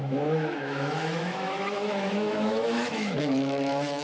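Renault Clio rally car's engine revving hard through a tight hairpin. Its pitch dips briefly partway through, then climbs again as the car accelerates away. The engine sound cuts off suddenly near the end.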